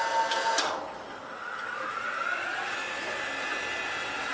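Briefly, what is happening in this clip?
Large horizontal band sawmill running its blade through a big squared timber block, a steady hiss with a high whine.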